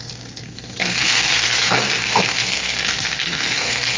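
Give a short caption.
Rendered chicken fat sizzling faintly with small crackles in a hot stainless skillet.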